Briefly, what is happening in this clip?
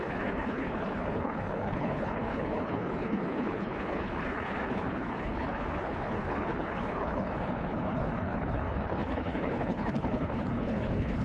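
Class 66 diesel-hauled container freight train passing.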